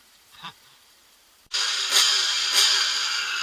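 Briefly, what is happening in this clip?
Off-road motorcycle engines.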